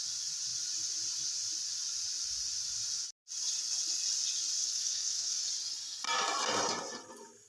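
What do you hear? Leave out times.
Sliced brinjal and green chillies sizzling steadily in hot oil in a kadai.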